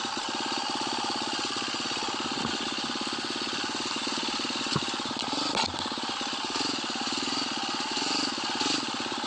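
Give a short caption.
125cc motorcycle engine running while being ridden, its sound rising and falling. A single sharp knock sounds late on.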